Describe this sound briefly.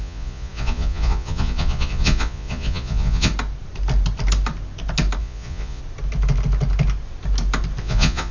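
Typing on a Logitech K400 non-mechanical keyboard.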